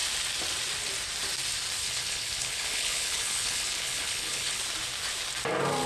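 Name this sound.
frying food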